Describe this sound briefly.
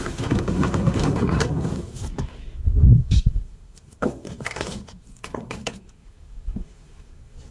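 Paper bag of Kingsford Original charcoal briquettes rustling and crinkling as it is handled and torn open at the top, in two long stretches, with scattered knocks and clicks between and after.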